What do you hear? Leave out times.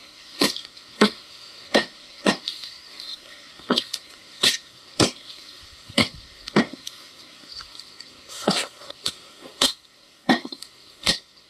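Large curved butcher's knife chopping a raw country chicken into pieces on a round wooden log block.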